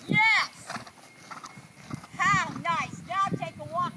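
A horse's hoofbeats on grass at a canter, with a heavier thud about a third of a second in, while a high-pitched voice calls out in short repeated bursts.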